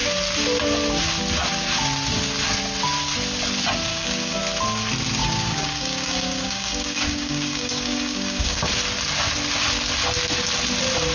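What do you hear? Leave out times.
Fried rice stir-frying in a nonstick wok.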